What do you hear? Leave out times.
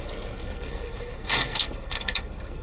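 Metal clicks and clacks of a wrench working the cover-plate nuts on a marine generator's raw-water impeller pump.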